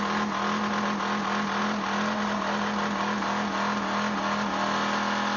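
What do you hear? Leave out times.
Honda Accord engine held at a steady high rev, with Mountain Dew and PBR beer in its crankcase in place of oil and its coolant drained, being run until it fails.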